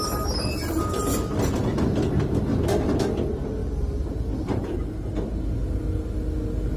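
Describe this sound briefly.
Caterpillar 320 hydraulic excavator's diesel engine running steadily while the bucket trims a soil slope.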